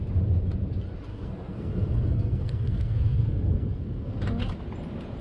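Heavy rainstorm: steady rain with a deep low rumble that swells and eases, and a few sharp taps of drops striking close by.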